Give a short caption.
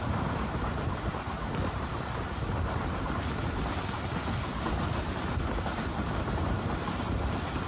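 Moving passenger train heard from a coach window.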